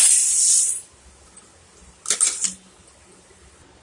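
A cup of granulated sugar poured into an empty stainless-steel pot: a loud rush of grains hitting the metal, lasting about a second.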